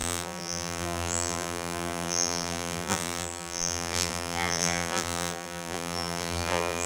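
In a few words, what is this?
forest ambience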